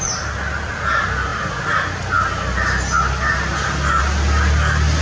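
Crows cawing repeatedly in the background, short harsh calls coming several times a second, over a low rumble that grows louder near the end.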